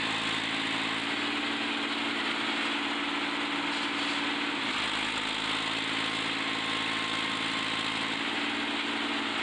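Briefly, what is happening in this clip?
New Holland 3037 NX tractor's three-cylinder diesel engine running, its speed stepping up and down several times as it works a hitched trailer through mud.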